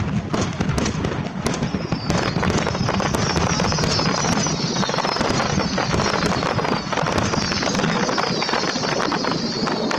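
Fireworks finale barrage: many aerial shells bursting and crackling in rapid succession, joined about two seconds in by a run of high falling whistles. Wind buffets the microphone underneath as a steady low rumble.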